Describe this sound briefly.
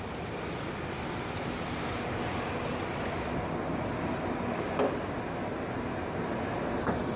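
Honda Freed's 1.5-litre four-cylinder engine idling with the air conditioning on, a steady hum.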